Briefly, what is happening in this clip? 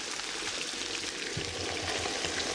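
Chicken halves sizzling steadily in hot oil and butter in a cast-iron kazan, a dense even crackle of frying.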